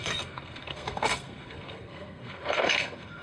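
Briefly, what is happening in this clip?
Small loose metal parts and tools clinking against each other and against metal as they are handled.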